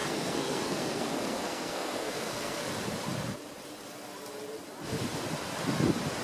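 Waves breaking and washing up a sandy beach in a steady wash of surf. It drops away about halfway through and swells up again near the end.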